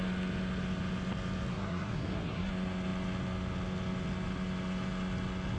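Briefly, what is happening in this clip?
Motorboat's outboard motor running at a steady speed, a constant loud hum.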